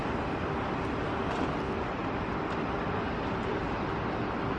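Steady rumble of an elevated people-mover tram travelling along its guideway, heard from inside the car, with a faint steady hum.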